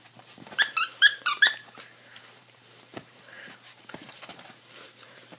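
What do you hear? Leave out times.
Small dog playing with a fabric dinosaur toy.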